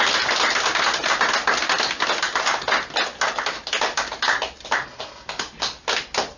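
A small group applauding: dense clapping that thins out over the last few seconds into a few scattered claps before stopping.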